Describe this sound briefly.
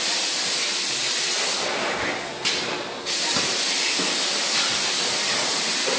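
A loud, steady hiss, like rushing air or machine noise, broken by a few brief dips.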